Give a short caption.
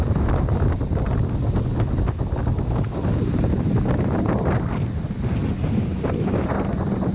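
Fast open tour boat running at speed through churning tidal rapids: a steady engine drone under heavy wind buffeting on the microphone and rushing white water.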